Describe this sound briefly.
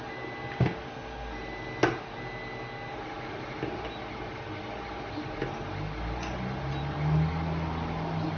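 Scattered light clicks and taps of metal parts and a small screwdriver as a sheet-metal cover is fitted and screwed onto a chartplotter's chassis.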